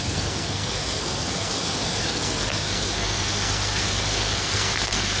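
Steady hiss with a low hum underneath, the noise floor of an old TV film soundtrack, broken by two faint clicks, about two and a half and four and a half seconds in.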